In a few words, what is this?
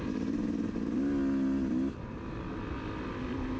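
dirt bike engine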